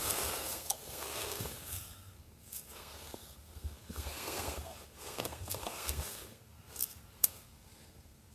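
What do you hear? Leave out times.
Duvet and bedding rustling in irregular bursts as a person shifts and settles under the covers, with a few sharp clicks in between.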